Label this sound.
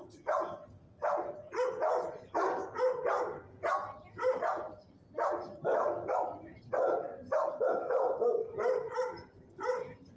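dog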